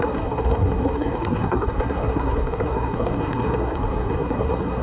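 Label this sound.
jet engine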